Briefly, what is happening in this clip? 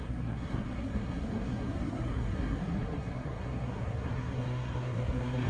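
HSB class 199.8 narrow-gauge diesel locomotive 199 874-9 running with a steady low engine drone.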